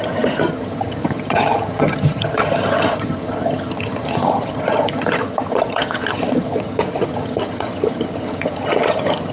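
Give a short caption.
Close-miked eating sounds: chewing and biting as a person eats puri flatbread with curry and rice by hand, with many short, sharp crunches and clicks scattered throughout.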